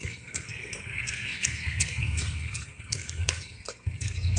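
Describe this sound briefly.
Small birds chirping in the palms and shrubs.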